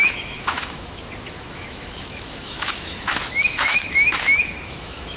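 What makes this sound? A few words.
bird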